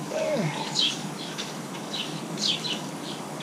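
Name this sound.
bird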